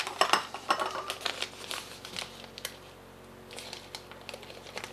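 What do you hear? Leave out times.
Measuring spoon clicking and clinking against a ceramic bowl as dry jerky seasoning is spooned in, in scattered clusters of light taps and scrapes.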